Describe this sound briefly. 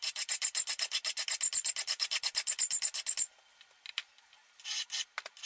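Hand file rasping rapidly back and forth across the back strap of a Beretta 92FS aluminium-alloy frame held in a vise, cutting down the grip hump.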